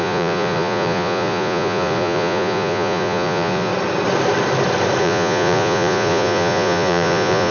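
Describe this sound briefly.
Metal lathe running while its cutting tool takes a turning pass along a cast-iron casting: a steady motor and gear hum under the hiss of the cut, with cast-iron chips spraying.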